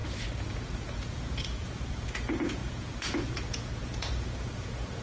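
Geiger counter giving a few faint, irregularly spaced clicks, each a detected beta particle from a strontium-90 source: a low count rate at 36 cm. The loudest click comes about three seconds in, over a steady low hum.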